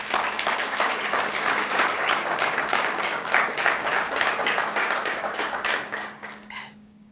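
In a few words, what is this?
audience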